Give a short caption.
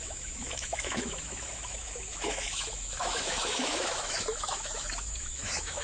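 Water splashing and sloshing as a person wades chest-deep through a channel, over the steady rush of water flowing past a concrete sluice gate.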